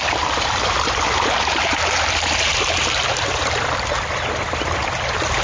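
Shallow stream running and trickling over stones, a steady rush of water.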